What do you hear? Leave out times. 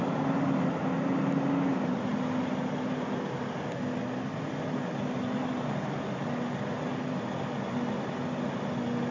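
Steady drone of heavy machinery: a Krone BiG X 1100 self-propelled forage harvester chopping silage alongside a truck, heard from inside the truck's cab together with the truck's own engine. A constant low hum runs under a steady rushing noise, with no breaks.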